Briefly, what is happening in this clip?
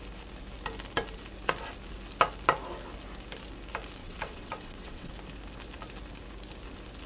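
Butter melting and faintly sizzling in a nonstick frying pan, stirred with a spoon that scrapes and taps against the pan now and then.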